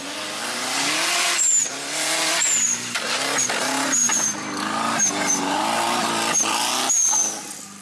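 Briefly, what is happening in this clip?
Off-road race buggy's engine revving hard, its pitch rising and falling repeatedly as it is driven through loose sand and dirt, with the hiss of thrown dirt over it. Short high-pitched chirps are heard several times.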